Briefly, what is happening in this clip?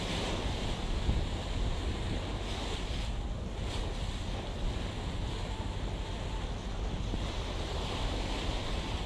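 Wind buffeting the microphone over the rush of sea water along a moving boat, steady throughout.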